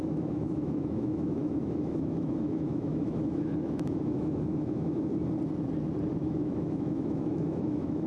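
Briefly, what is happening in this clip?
Steady low drone of cabin noise inside a Boeing 737-800 in flight: its CFM56-7B turbofan engines and the rush of air past the fuselage, heard from a window seat over the wing.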